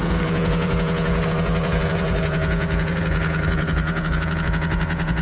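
Vintage Ski-Doo racing snowmobile's two-stroke engine idling steadily.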